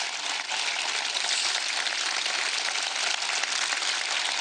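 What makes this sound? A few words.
crowd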